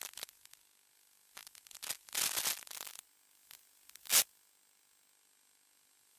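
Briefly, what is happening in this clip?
Radio static from an analog FPV video receiver's audio channel.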